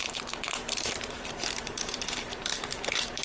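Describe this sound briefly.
A Yu-Gi-Oh! booster pack's foil wrapper being torn open and crinkled by hand.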